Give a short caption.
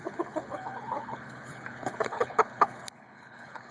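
Chickens clucking softly, short calls one after another.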